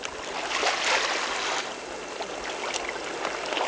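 Water rushing and trickling along the hull of a small gaff cutter under sail, swelling and easing with the boat's motion.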